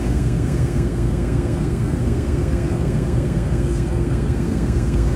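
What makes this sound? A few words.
machine hum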